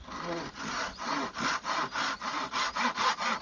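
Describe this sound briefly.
Hand saw cutting a dead wooden pole with rapid back-and-forth strokes, in six bouts broken by short pauses.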